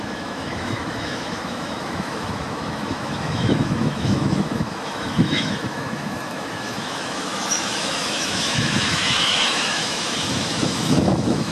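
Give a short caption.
Steam-hauled passenger train pulling slowly away from a station platform: a steady, noisy rumble and hiss.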